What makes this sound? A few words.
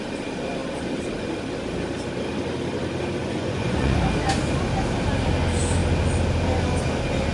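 bus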